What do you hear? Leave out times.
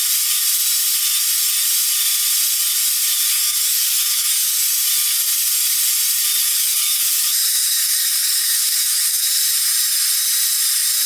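Table saw running steadily while a Douglas fir cylinder is turned against the tilted blade to round its bottom edge, heard as a thin, even hiss with no low rumble.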